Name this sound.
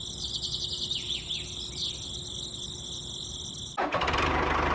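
toy motor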